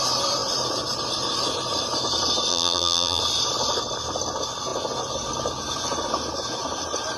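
Steady rushing street noise from a roadside video of a bus, played back through a phone's small speaker.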